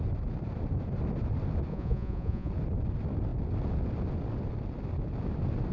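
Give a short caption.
Loud gusting wind blasting the microphone on a ferry's open deck in a gale, with the rush of choppy sea breaking against the hull underneath.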